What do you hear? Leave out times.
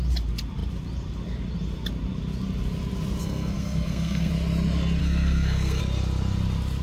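A motor vehicle passing nearby.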